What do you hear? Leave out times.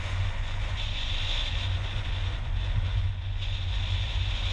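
Steady road and wind noise of a car driving at speed: a low rumble with an even hiss above it.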